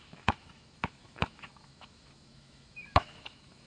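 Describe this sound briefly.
Basketball being dribbled on an outdoor asphalt court.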